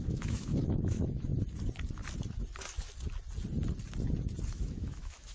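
Footsteps crunching through dry fallen leaves at a walking pace, a run of repeated low thuds and crackles.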